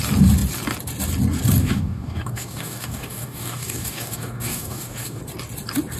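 Popcorn being chewed, with a hand rustling through popcorn in a bowl: soft crunches and scattered crackles, denser in the first two seconds and then sparse.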